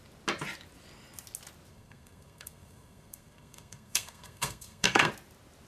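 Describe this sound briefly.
Handling noises from a plastic-wrapped rolled canvas tube and a pair of scissors on a wooden table.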